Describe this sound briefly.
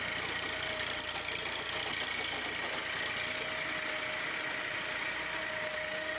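Tractor diesel engine running while its hydraulic front-end loader lifts fodder into a TMR feed mixer wagon.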